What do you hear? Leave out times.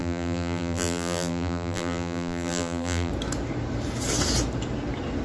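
Close-up eating sounds: a bite of soft macaroni and cheese taken off a plastic fork and chewed.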